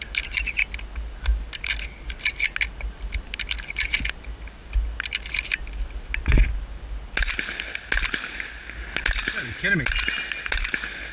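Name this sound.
shotgun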